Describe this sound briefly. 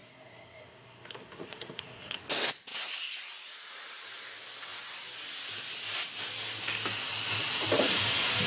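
A few light clicks and clinks.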